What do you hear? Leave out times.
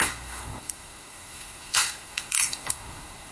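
Irregular sharp clicks and taps of small plastic mobile-phone parts being handled, about twenty in all, some coming in quick clusters of two or three.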